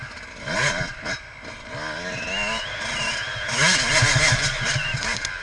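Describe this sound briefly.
Yamaha YZ125 two-stroke motocross engine being ridden hard.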